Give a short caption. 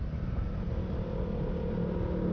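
Motorcycle engine heard from the rider's seat while riding, its pitch rising and falling again and again as the throttle is opened and closed and gears are changed.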